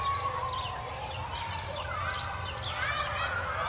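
Many small birds chirping and twittering together in quick, short calls, over a faint steady low rumble.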